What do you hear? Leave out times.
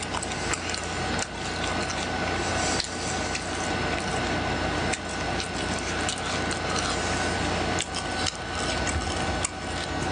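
Close-miked chewing of a crunchy taco with tripas: a dense, continuous crackle of crunches and sharp clicks, over a steady low hum.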